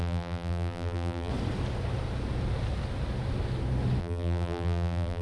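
Boat engine running steadily under wind buffeting the microphone and water rushing past the hull.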